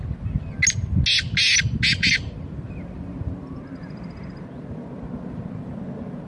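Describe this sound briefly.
Black francolin calling.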